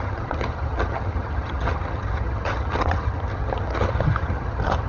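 Footsteps walking through dry leaf litter on a forest floor, with soft rustling and scattered crackles of leaves and twigs underfoot and one sharper crack about two and a half seconds in.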